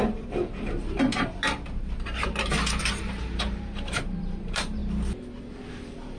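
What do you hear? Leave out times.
Hands handling a steel PC case and its mesh dust filter.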